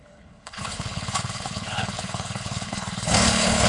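Small four-stroke petrol engine of a rock drill/breaker starting up under a pull start and running with a steady pulsing beat. About three seconds in it speeds up and runs much louder.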